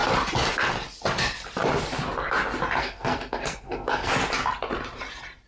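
Cardboard box and packaging being handled and opened: a string of irregular rustles, scrapes and taps.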